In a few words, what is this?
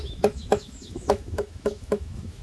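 cleaver chopping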